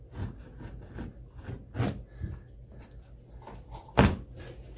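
Carpet being cut at a seam with a utility knife and worked loose by hand: faint scraping and rubbing with a few short noises, and one loud sharp sound about four seconds in as the carpet edge is pulled.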